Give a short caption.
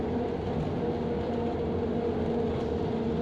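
Ikarus 280 articulated bus running along a street, heard from inside the passenger cabin: a steady engine and drivetrain drone with a constant hum over road rumble.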